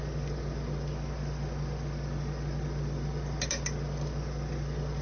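A few small, sharp metallic clicks about three and a half seconds in from the pick and tension wrench working the pins inside a brass K1 Locks 'Uncle Billy' challenge lock, over a steady low hum.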